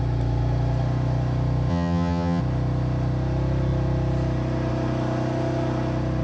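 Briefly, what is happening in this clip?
BMW M2's turbocharged straight-six engine starting from the push button, heard from inside the cabin.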